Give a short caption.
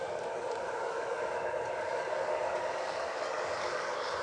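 Lionel LionChief ES44AC O-gauge model diesel locomotive running around the track.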